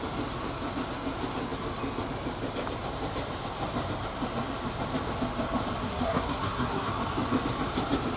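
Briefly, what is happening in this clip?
Steam tank locomotive working under steam, its exhaust beats growing steadily louder as it approaches.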